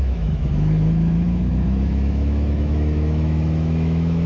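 1954 VW Barndoor bus's air-cooled flat-four engine, fitted with a performance cam, running at a high, rowdy idle while still cold. It drops back from a rev as it begins, holds high and slowly climbs, then rises again near the end.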